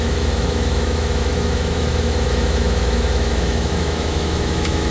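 Supermarket refrigeration compressor rack running, a loud steady hum made of several fixed tones, while it pumps the liquid line down. A faint tick near the end.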